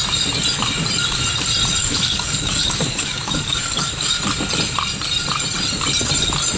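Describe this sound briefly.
Horse's hooves clip-clopping on a paved road as it pulls a carriage along at a steady pace.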